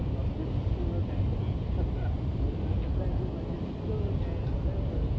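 Wind rumbling on the microphone over a steady outdoor noise, with faint voices in the background.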